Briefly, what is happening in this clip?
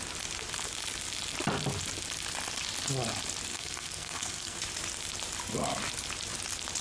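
Pork belly and garlic sizzling on a ridged grill plate, fat crackling and spitting steadily, with a few short louder sounds over it.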